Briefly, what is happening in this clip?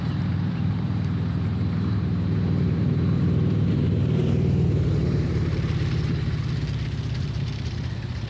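An engine passing.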